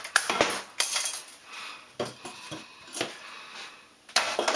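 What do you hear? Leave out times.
Hammer blows and debris breaking away as a kitchen soffit is knocked down.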